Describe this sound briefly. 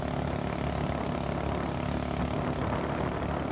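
Small motorboat's engine running steadily at speed, with wind and water rushing past the moving boat.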